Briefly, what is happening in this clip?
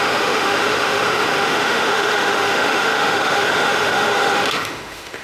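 Craft embossing heat tool blowing steadily, melting embossing powder on a stamped design, with a faint steady whine in its whir.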